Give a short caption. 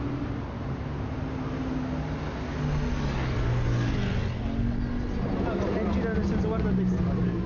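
Supercar engines accelerating past in street traffic, their pitch rising and falling.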